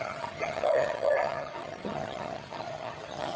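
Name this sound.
dog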